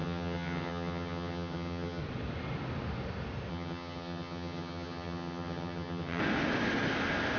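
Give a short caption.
Airbus narrowbody airliner's twin jet engines at takeoff power on the takeoff roll and climb-out: a steady roar with a high whine that slowly falls in pitch and fades as the jet passes and climbs away.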